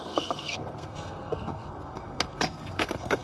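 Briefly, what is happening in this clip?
Skateboard wheels rolling on smooth concrete.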